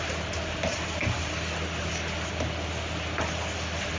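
Wooden spatula stirring and tossing rice noodles in a hot frying pan: the noodles sizzle steadily while the spatula knocks sharply against the pan a few times, loudest about a second in and again after three seconds. A steady low hum runs underneath.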